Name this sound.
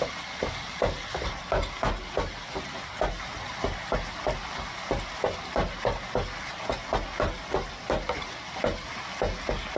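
stirring pan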